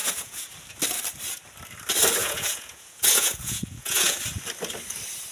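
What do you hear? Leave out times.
Sand-mining work in sand and stone: scattered knocks and scrapes.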